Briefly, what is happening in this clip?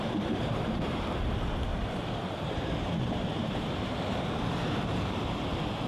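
Sea surf washing and breaking over a rocky shore, a steady rushing noise.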